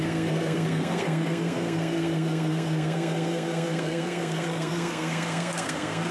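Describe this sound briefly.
Dodge Ram pickup's turbo-diesel engine at full throttle, pulling a weight-transfer sled.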